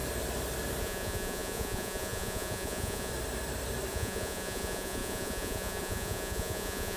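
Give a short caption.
Airbrush spraying primer: a steady hiss of air with the constant hum of its compressor running.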